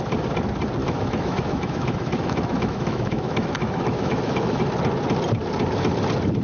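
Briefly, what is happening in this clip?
Steady rush of wind and water aboard a small steam launch under way, with a faint, regular ticking running through it.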